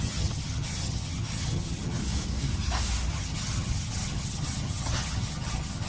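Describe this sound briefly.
Sandpaper on a long hand sanding block rubbing over a car door panel in repeated back-and-forth strokes: hand block-sanding to level and straighten the door's bodywork.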